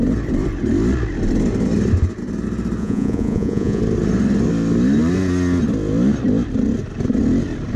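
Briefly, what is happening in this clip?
Yamaha YZ250X two-stroke dirt bike engine being ridden, its pitch rising and falling as the throttle is worked on and off. The throttle is shut briefly a few times.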